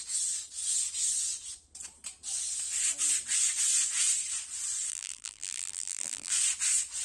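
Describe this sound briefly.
Hand-scrubbing an algae-slick surface with sand, fast, even, gritty strokes to clear the algae so it is less slippery.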